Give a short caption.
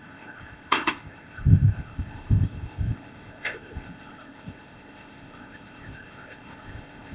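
Stainless steel plates and bowls clinking and knocking as they are handled while eating by hand.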